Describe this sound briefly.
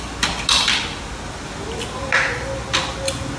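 Cooked lobster shell being cracked and picked apart by hand: a handful of sharp, irregular cracks and clicks, with smaller ticks between them.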